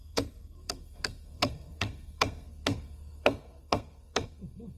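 Hammer blows driving a nail into a wooden batten: about eleven sharp strikes at roughly two a second, stopping near the end.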